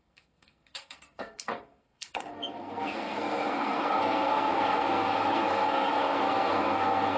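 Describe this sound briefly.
A few knocks.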